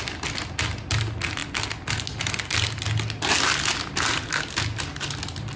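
Oiled plastic bag crinkling and rustling under hands pressing and flattening a ball of dough on it, with quick irregular crackles and a louder burst of rustling about three seconds in.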